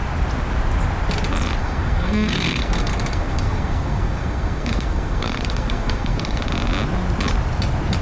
hohensaaten/oder: pine forest - the city, the country & me: squeaking pine tree
squeaking pine tree, wind, birds, pusher boat on the oder river getting closer
the city, the country & me: march 27, 2016
Bad Freienwalde (Oder), Germany, 27 March 2016